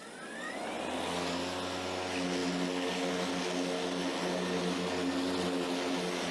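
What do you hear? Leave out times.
AS Motor AS 510 E ProClip battery mulching mower switching on.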